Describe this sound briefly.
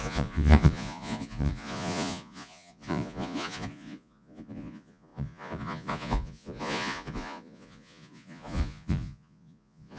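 A cardboard shipping box being opened: a utility knife slits the packing tape, the tape is ripped off the cardboard, and the flaps and packaging rustle, in irregular bursts with short pauses.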